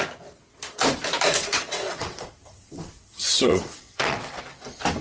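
ThinkPad X200 UltraBase docking station being lifted, carried and set down on a wooden tabletop: a scattered series of sharp clicks, knocks and handling clatter.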